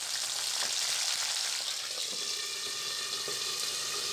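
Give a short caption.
Hot oil in a kadai sizzling as manathakkali berries fry with dried red chillies.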